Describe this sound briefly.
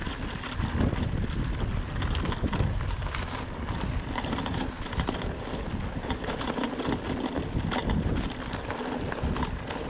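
Wind buffeting the microphone while a mountain bike rolls over a rocky dirt trail, its tyres crunching on loose stones and the frame rattling over bumps, with constant small knocks throughout.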